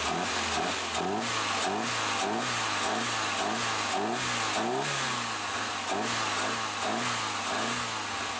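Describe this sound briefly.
Long-parked Mercedes-Benz petrol engine being started in freezing cold on petrol poured straight into the intake, because it had spark but was not getting fuel.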